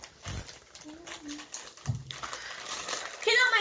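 Plastic snack packet crinkling as it is handled and worked at to tear it open, with two dull thumps. A voice rises near the end.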